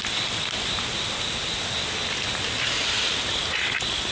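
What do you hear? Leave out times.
Foil MRE food pouch crinkling in a quick run of short crackles as it is squeezed out.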